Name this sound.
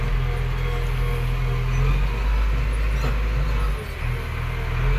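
diesel engine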